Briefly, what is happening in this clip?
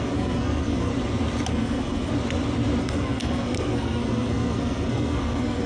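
A steady mechanical hum, as from a fan or running appliance.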